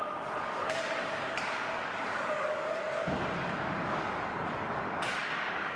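Ice hockey play in an indoor rink: skates scraping the ice, broken by a few sharp knocks of sticks and puck. The loudest knock comes about five seconds in.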